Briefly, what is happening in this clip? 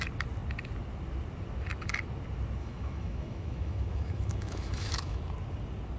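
Steady low rumble of wind on the microphone, with three short dry scratchy scrapes spread through, the last one the longest.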